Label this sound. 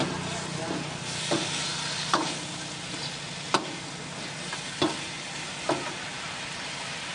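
wok stirring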